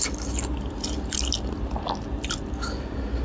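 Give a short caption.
Close-miked eating of grilled lobster tail meat: biting and wet chewing, full of many small sharp clicks and crackles from the mouth.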